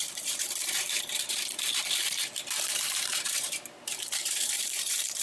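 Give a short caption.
Aluminium foil crinkling and rustling as hands fold its edges up and in to form a small flat-bottomed boat.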